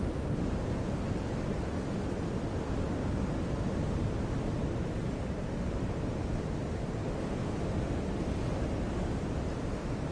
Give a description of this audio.
Voramar, Rode nt-5 (Omni) + Mixpre + Tascam Dr-680, With Jercklin "Disk" DIY